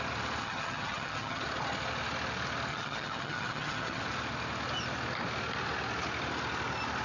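Massey Ferguson 1035 DI tractor's diesel engine running steadily under load as the tractor works to drive out of deep mud. A few brief sharp sounds cut through about two seconds in and twice near five and a half seconds, one of them a short rising squeak.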